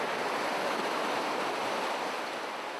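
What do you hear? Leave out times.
Ocean surf.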